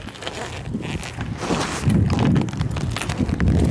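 Wind buffeting an uncovered camera microphone, a low gusty rumble that grows much louder about halfway through.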